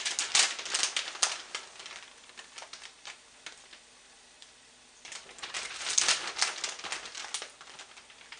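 Crinkly rustling and crackling of dried shrimp being handled and sprinkled into a pot of broth, in two spells: one at the start and one from about five and a half to seven and a half seconds in.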